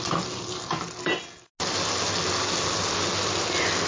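A wooden spatula taps and scrapes a few times against an aluminium pot of grated coconut and jaggery cooking on the stove. After a brief cut, the mixture sizzles steadily as it simmers in the melted jaggery.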